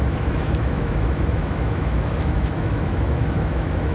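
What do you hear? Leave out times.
Biological safety cabinet's blower running steadily: a constant rush of air with a low hum.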